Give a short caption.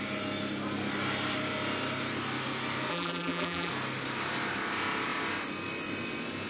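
Belt-driven grinding wheel running, a carbon-steel kukri blade held against it: rough grinding of steel over a steady motor hum.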